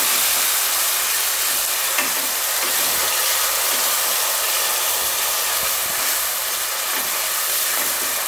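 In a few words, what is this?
frying onion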